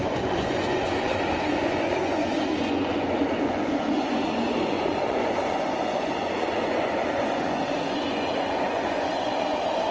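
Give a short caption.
Container freight train's wagons rolling past at speed, a steady loud rumble of steel wheels on rail. In the latter part it turns into an uneven rhythmic clatter.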